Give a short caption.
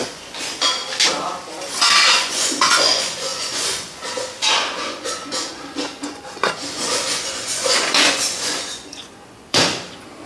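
Water boiling in a large aluminium pot.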